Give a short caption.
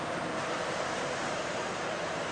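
Steady noise of mobile crane diesel engines running while hoisting an empty lifting beam, mixed with open-air harbour noise.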